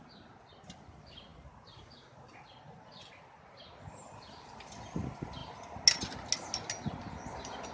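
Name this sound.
spray can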